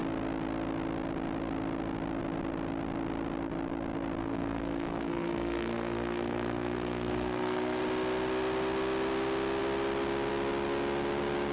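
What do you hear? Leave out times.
CFMOTO 450SR's parallel-twin engine running under way at road speed.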